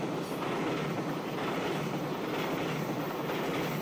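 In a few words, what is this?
freight train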